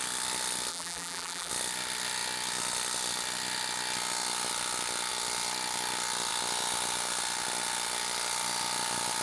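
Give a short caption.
DeWalt 12V Xtreme brushless impact driver hammering without a break as it drives a 4-inch lag screw into a wood round, with rapid rattling impacts over a steady high whine. It is under heavy load, the lag sinking slowly.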